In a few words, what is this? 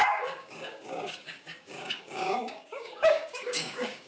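dog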